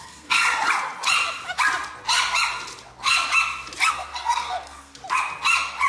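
Small puppy barking in high-pitched yaps, about two a second, as it jumps at a dog on the television screen.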